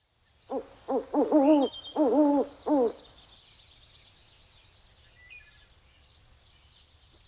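Owl hooting: a quick run of several hoots, the later ones longer with a pitch that rises and falls, ending about two and a half seconds in.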